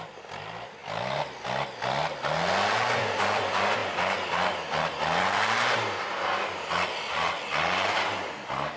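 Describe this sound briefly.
Off-road 4x4's engine revving hard as it climbs a steep dirt slope.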